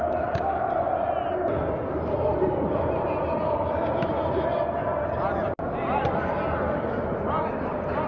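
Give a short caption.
Many voices talking and calling at once, too mixed to make out words.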